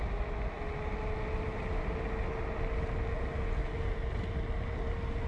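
Varla Eagle One 2.0 electric scooter's dual motors whining in a steady tone that climbs slowly in pitch during a flat-out speed run of about 31 mph, under heavy wind rumble on the microphone.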